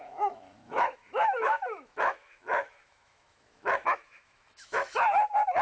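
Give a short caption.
Akita Inu puppies yapping and whining.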